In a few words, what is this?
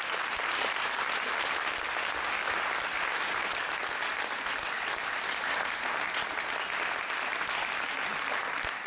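applause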